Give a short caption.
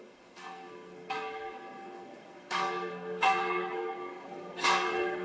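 Church bells ringing.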